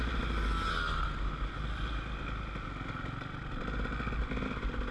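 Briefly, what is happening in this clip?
Honda CR250 two-stroke single-cylinder dirt bike engine running at low speed, rising briefly a few times, with wind rumble on the microphone.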